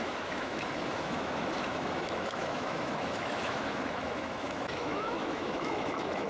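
Sea water lapping and gurgling around a sea kayak's hull, with small clicks and splashes. Near the end, a few faint calls come from the seabird colony on the cliffs.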